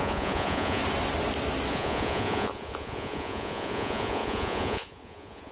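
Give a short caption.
Steady running noise of a machine or engine.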